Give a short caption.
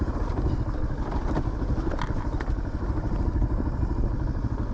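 Dual-sport motorcycle engine running steadily as the bike rides a rocky dirt trail, heard close up. A few sharp knocks and clatters come through.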